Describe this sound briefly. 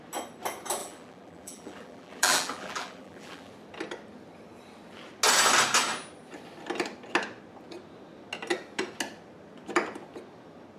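Scattered metal clicks and clinks of hand tools and brass fuel fittings being handled and screwed together.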